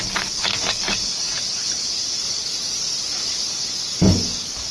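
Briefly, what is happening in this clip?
Kitchen knife cutting the head off a frigate mackerel on a plastic cutting board: a run of crackling, crunching clicks as the blade goes through the bone behind the head.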